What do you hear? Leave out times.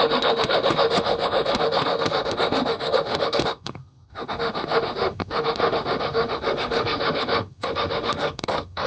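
A slim steel hand file rasping back and forth across the tip of a brass-wire eel hook. It runs in long stretches of strokes.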